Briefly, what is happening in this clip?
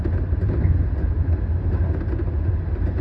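115 series electric train running at speed, heard from inside the driver's cab: a steady low rumble of wheels on rail, with scattered light clicks.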